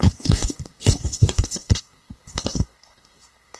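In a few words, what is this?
touchscreen tapping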